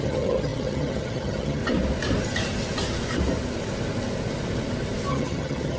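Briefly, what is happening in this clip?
Metal wok spatula scraping and clinking against a carbon-steel wok while stir-frying mushrooms.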